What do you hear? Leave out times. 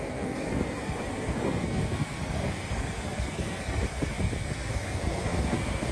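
Ocean surf breaking and washing up the sand at the waterline, a continuous hiss and rush of water.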